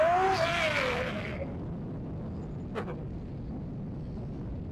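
Steady wind rush and engine and road noise from a motorcycle riding at about 60 km/h. At the start a loud pitched cry rises and then falls for about a second and a half. A sharp click comes about three seconds in.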